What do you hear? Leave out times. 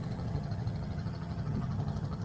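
Small compact farm tractor's engine running steadily while it tows a trailed sprayer.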